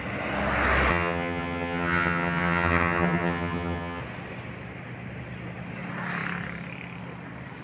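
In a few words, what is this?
truck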